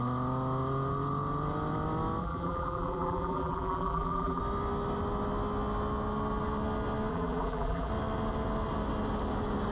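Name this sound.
motorcycle engine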